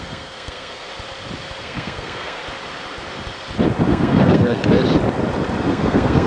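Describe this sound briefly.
Wind buffeting a camcorder microphone in gusts.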